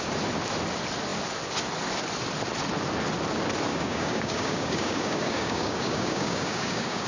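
Steady rushing wind noise on the camera's microphone from skiing downhill at speed, mixed with skis sliding over packed, groomed snow.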